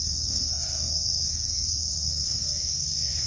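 Steady, high-pitched insect chorus, unbroken throughout.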